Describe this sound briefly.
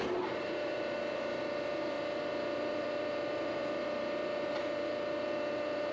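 Hydraulic press brake's pump and motor running with a steady hum.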